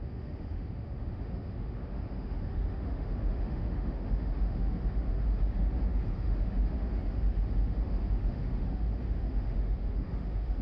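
R188 (7) subway train running along the elevated Flushing Line structure: a steady rumble that grows louder about three seconds in.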